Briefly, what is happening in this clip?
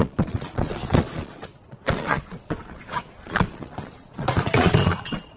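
Handling a cardboard box: irregular knocks, bumps and clatter as the box is shifted and its flaps opened.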